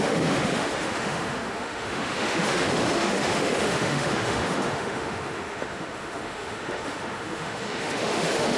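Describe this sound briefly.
Waves breaking and washing ashore.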